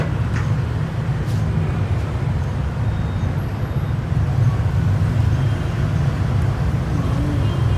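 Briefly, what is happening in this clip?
Steady rumble of road traffic.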